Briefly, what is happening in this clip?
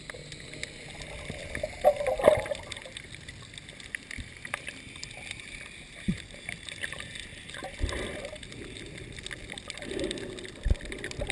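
Underwater sound picked up by a camera in a waterproof housing: muffled water movement with scattered sharp knocks and clicks.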